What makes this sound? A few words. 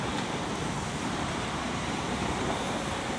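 street traffic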